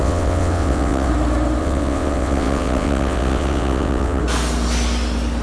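Sri Lanka Railways Class S10 diesel multiple unit passing close by: a loud, steady diesel engine rumble with wheel-on-rail noise. A burst of hiss comes in about two-thirds of the way through and lasts about a second.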